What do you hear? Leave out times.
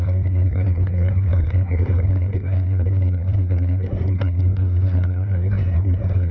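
Steady low rumble of riding noise from a seat-post-mounted GoPro Hero 2 on a moving bicycle: wind and road vibration over wet pavement.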